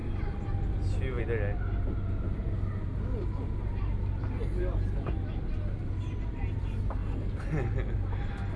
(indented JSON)
{
  "title": "Huangpu District, Shanghai - Line2 (Shanghai Metro)",
  "date": "2013-11-21 10:21:00",
  "description": "Line2 (Shanghai Metro), from East Nanjing Road station to Dongchang Road station, Binaural recording, Zoom H6+ Soundman OKM II",
  "latitude": "31.24",
  "longitude": "121.49",
  "timezone": "Asia/Shanghai"
}